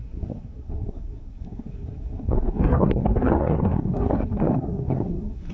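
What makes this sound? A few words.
wind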